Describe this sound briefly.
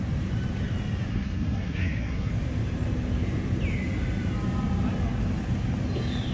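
Steady low background rumble like distant road traffic, with a few short falling chirps spread through it.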